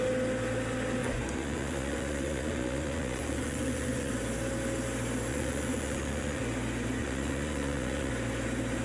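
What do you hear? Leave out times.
JCB 3CX Sitemaster backhoe loader's diesel engine running steadily under load from inside the cab while the backhoe digs, the joysticks working the hydraulics. A steady tone sits over the engine hum and dips briefly a few times.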